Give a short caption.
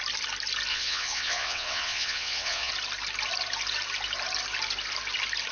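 Water trickling steadily.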